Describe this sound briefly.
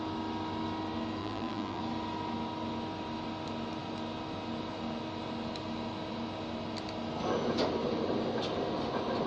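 Steady hum and whir of a powered-up Takisawa TC-4 CNC lathe, with several steady tones and a low pulsing note.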